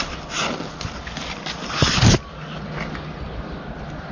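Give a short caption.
Grapevine shoots and leaves rustling and snapping as they are handled, with scattered sharp clicks from hand pruning shears.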